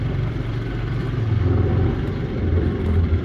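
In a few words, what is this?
motorcycle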